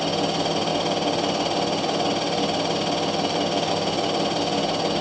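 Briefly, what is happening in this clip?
Steady machine hum with hiss, unchanging throughout, made of many steady tones at once.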